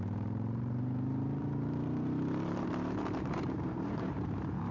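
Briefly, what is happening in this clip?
1988 Yamaha Virago 1100's V-twin engine idling quietly.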